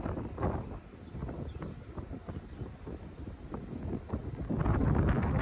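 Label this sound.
wind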